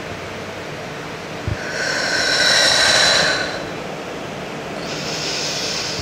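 A person breathing deeply and audibly through cat-cow yoga movements: one long, loud exhale about one and a half seconds in as the back rounds into cat pose, then a softer breath near the end.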